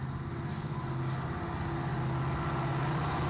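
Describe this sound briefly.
Florida East Coast Railway freight train approaching and passing, led by diesel locomotive FEC 106. Its horn sounds three long blasts at intervals.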